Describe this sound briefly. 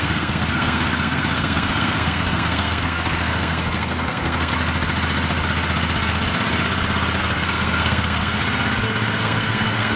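Small lawn-tractor loader's engine running steadily while it moves and drives off.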